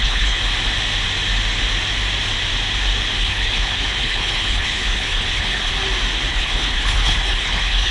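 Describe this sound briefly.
A motorcycle riding at speed, heard from a camera mounted on the bike: a steady rush of wind noise over a low rumble from the engine and road.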